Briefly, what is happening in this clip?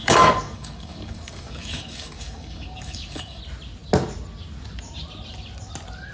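Meat cleaver chopping raw poultry on a round wooden chopping block.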